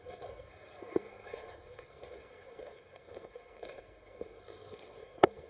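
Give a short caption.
Footsteps on dry grass and dirt, a soft uneven crunching.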